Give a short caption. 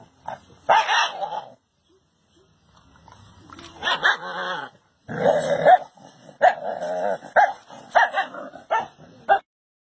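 A dog barking and yipping, a long string of short calls in runs, with a couple of brief pauses.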